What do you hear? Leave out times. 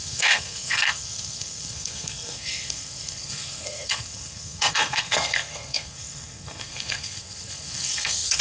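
Metal kebab skewers clinking against each other and against a metal tray as they are lifted off the coals and laid down.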